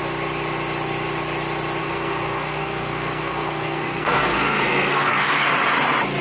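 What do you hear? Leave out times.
Engine-driven pressure washer running steadily, powering a sludge sucker, a water-driven suction pump that is drawing up a puddle.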